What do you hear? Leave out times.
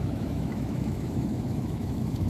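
600-ton cooling tower running.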